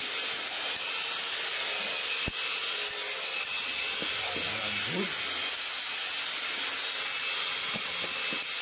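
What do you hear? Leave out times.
Hand blade shears cutting through a sheep's wool fleece: a steady, hissing rustle of blades working through the wool.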